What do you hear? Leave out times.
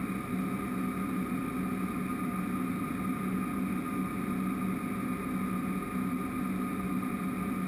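Cessna 208B Caravan's Pratt & Whitney PT6A turboprop and propeller heard from inside the cockpit in flight: a steady low drone with a higher whine above it, unchanging throughout.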